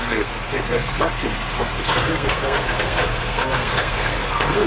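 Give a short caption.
Loud, steady rumble and hiss of vehicle noise, with a man's voice partly buried under it.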